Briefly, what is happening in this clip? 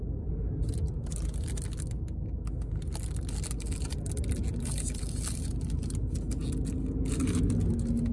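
Hands loading 120 film into a Mamiya C33 twin-lens reflex camera: clicks, scraping and rustling from the spool holder and film.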